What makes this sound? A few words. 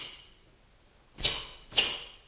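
uniform snap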